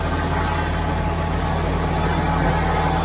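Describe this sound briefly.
Kubota BX23S compact tractor's three-cylinder diesel engine running at a steady speed, a constant low drone with no change in pitch.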